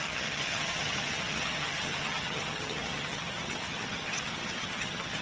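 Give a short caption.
Steady rain falling on wet pavement, with scattered sharp drop taps.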